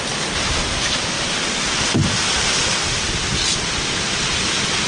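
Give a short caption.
Steady hiss of small waves washing onto a sandy beach, with three short knocks.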